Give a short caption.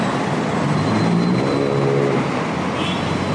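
Heavy rush-hour city road traffic: a steady wash of engines and tyres from many vehicles.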